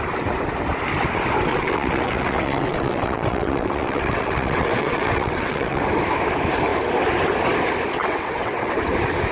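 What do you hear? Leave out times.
Small lake waves washing against breakwater boulders, a steady rushing wash, with wind noise on the microphone.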